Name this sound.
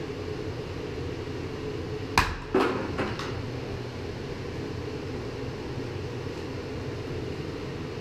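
tool handling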